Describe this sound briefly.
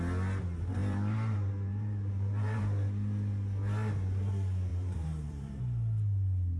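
Car engine running through a freshly fitted exhaust cut-out, heard from inside the cabin.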